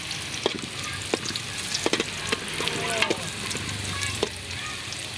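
Ginger and fried catfish pieces sizzling in a metal pot as they are sautéed, with a metal ladle stirring and clinking against the pot's side about once a second.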